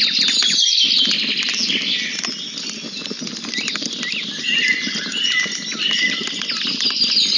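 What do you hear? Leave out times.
Wood campfire crackling steadily with dense pops and snaps over a low rushing of flame.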